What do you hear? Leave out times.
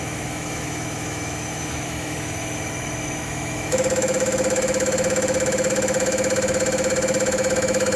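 Diesel injector test bench running with a steady mechanical hum.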